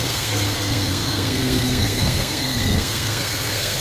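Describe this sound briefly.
DeWalt XR cordless jigsaw cutting through a softwood board, its blade sawing out the waste of a dovetail joint with a steady, loud buzz.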